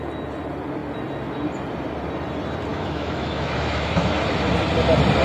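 Express passenger train approaching on electrified track, its rumble growing steadily louder.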